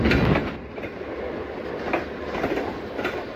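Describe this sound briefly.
Passenger coaches rolling slowly past on the adjacent track, wheels clicking over rail joints.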